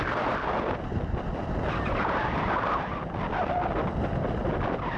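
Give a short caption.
Wind buffeting the microphone of a camera moving along a road, a loud, uneven rushing rumble that swells and falls in gusts.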